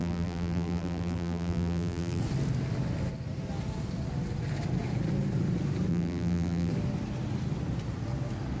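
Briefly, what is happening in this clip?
Road traffic.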